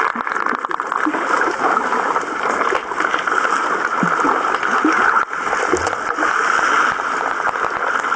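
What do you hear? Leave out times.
Shallow seawater heard underwater through a waterproof compact camera's microphone.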